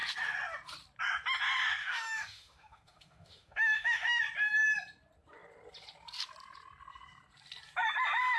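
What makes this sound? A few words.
rooster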